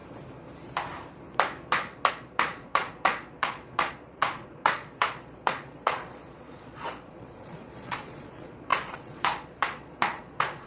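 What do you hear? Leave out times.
Hockey stick blade tapping a small ball back and forth on a hard floor during stickhandling.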